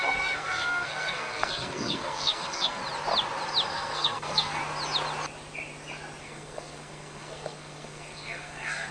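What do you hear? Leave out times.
Chickens calling.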